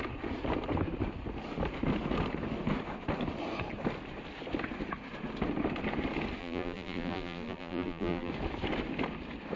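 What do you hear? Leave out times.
Mountain bike riding down a trail: constant rough tyre noise over dirt and stones.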